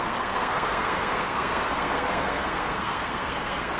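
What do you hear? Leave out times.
Steady road traffic noise from passing vehicles.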